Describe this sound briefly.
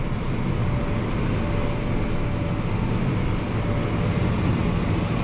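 Tractor's diesel engine running steadily under load, heard from inside its cab.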